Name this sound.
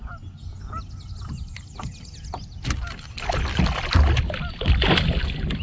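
water splash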